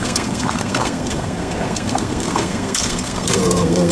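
Shallow stream running over rocks, with scattered light clicks and knocks close by. About three and a half seconds in, a low humming tone with a wavering pitch starts up.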